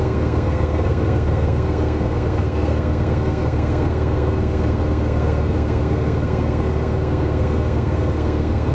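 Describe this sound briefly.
Piper PA-28's piston engine and propeller droning steadily in flight, heard from inside the cockpit, with an even hum and no change in pitch.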